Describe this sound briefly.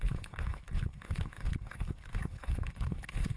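Fast, steady rhythm of low thuds from a running American Staffordshire Terrier's galloping strides, jolting the camera harnessed to its back, over a steady rushing noise of air past the microphone.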